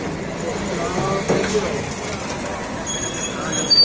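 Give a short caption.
Indistinct background voices over steady street noise.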